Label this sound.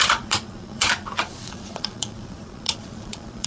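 computer keyboard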